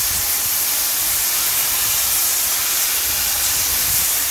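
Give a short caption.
SNCF 241 P steam locomotive rolling slowly with steam blowing from its cylinder drain cocks.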